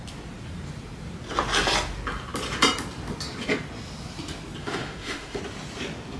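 Unboxing handling noises as a large plush doll is shifted and lifted in its moulded packaging insert: scattered rustles and scrapes, with a sharp click about two and a half seconds in.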